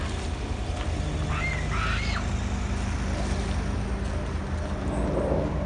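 Wind rumbling on a phone microphone, with short up-and-down chirping calls near the start and again about one and a half seconds in. A low steady hum joins about a second in.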